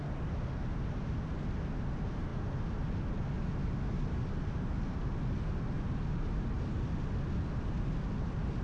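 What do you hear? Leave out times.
Moving car heard from a microphone on the edge of its hood, with wind reduction on.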